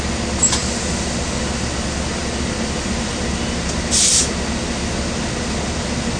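Diesel engine of a 2008 Gillig Phantom transit bus, a Cummins ISL inline-six, idling steadily at a stop, heard from inside the bus. A short hiss of released air comes about four seconds in.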